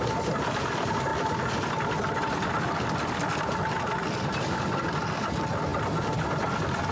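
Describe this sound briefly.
Steady running noise of a 1920 Advance Rumely steam traction engine, a constant mechanical rumble and hiss with a thin steady high tone through it.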